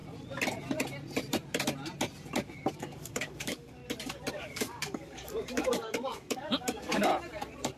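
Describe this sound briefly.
A knife chopping fish into pieces on a wooden chopping block: many sharp, irregular strikes, with voices talking in the background.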